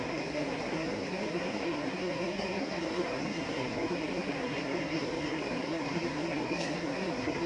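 Steady drone of a ship's machinery, with one short click about six and a half seconds in.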